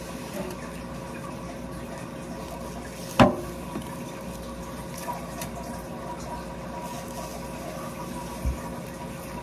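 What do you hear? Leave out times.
Water running steadily from a tap into a stainless steel sink, with a constant hum under it. A few short sharp knocks stand out.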